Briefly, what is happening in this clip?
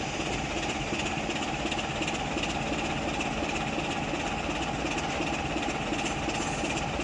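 BR Class 27 diesel locomotive with its Sulzer six-cylinder engine, hauling coaches past.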